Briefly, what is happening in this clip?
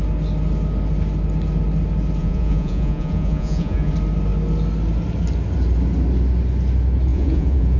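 British Rail Class 170 diesel multiple unit heard from inside the carriage while running, its underfloor six-cylinder MTU diesel engine and track noise making a steady low drone.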